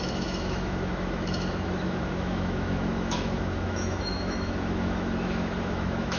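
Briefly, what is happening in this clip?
Steady machinery hum of an injection-moulding shop, with occasional brief metallic clinks from the overhead chain hoist's chain and hook.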